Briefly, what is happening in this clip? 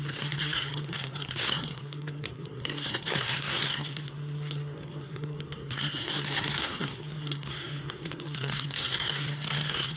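Small plastic zip-lock bags of diamond painting drills crinkling in intermittent bursts as they are handled and turned over. A steady low hum runs underneath.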